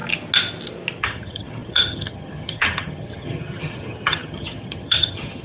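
A steel spoon clinks sharply against a bowl and the rim of a steel pot, about six times, less than a second apart, as it scrapes and taps the last of the custard-powder mixture out into the milk.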